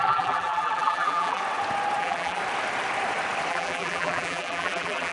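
Audience applauding steadily, with cheering voices dying away over the first couple of seconds.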